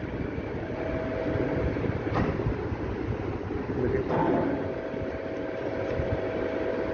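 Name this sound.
testing machine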